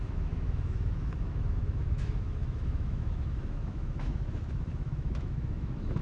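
Outdoor street ambience: a steady low rumble with a few faint clicks.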